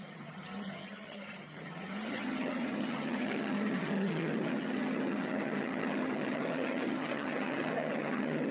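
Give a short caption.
Off-road SUV engine revving hard as the vehicle churns up a slope through deep mud, its wheels ploughing through the ruts.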